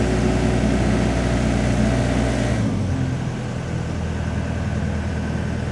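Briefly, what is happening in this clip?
An engine running.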